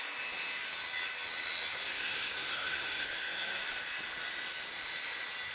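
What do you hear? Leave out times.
Handheld electric circular saw cutting through a vinyl sliding-door frame, its motor whining at a steady pitch under the blade noise.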